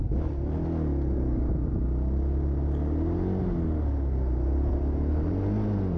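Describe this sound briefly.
A motor vehicle's engine running loud and close.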